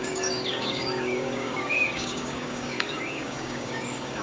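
Birds chirping, many short calls, over a steady low hum, with a single sharp click about three seconds in.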